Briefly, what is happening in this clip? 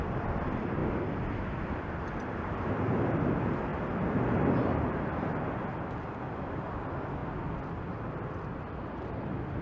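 Jet roar of an Airbus A380-841's four Rolls-Royce Trent 900 engines as the airliner climbs away overhead on a go-around.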